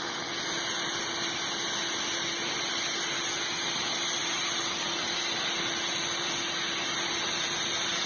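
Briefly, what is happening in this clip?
Moll Regal envelope folder-gluer line running steadily, a constant hiss from its belts, rollers and air with a faint steady hum underneath.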